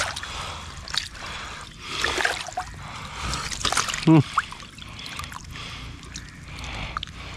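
Water splashing and trickling in irregular sloshes, with a short vocal grunt about halfway through.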